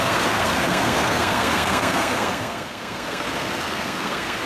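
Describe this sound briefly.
Running water of a shallow, rocky forest stream: a steady rush and splash over stones.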